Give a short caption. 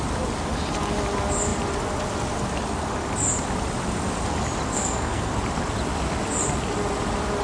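Lakeside morning ambience.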